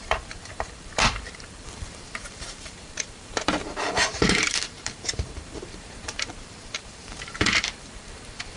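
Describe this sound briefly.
Plastic case of an Atari XC12 cassette unit being handled as its top cover is lifted off and set down: scattered clicks and knocks.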